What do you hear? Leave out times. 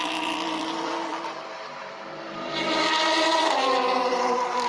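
GTE race car engines passing one after another.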